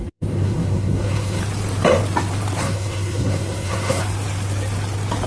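A spatula stirring chunks of mixed vegetables in a nonstick pan, with a few sharp knocks of the spatula against the pan. The loudest knock comes about two seconds in. A faint sizzle and a steady low hum run underneath.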